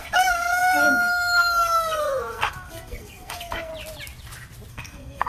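Rooster crowing once: a cock-a-doodle-doo of about three seconds whose long final note holds steady, then falls away.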